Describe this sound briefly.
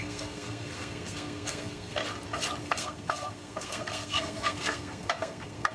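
Wooden spoon stirring a Dijon pan sauce in a skillet on the heat, the sauce sizzling steadily, with frequent short scrapes and taps of the spoon against the pan.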